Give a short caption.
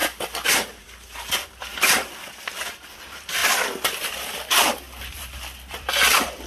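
Steel shovels scraping and scooping through damp concrete mix on bare ground, gravel grating against the blades in quick, irregular strokes.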